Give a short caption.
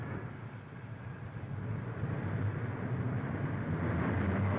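Low street vehicle rumble on an old optical film soundtrack.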